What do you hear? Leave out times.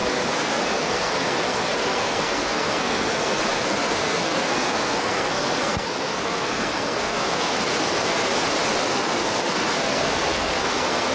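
Whitewater rapids rushing steadily.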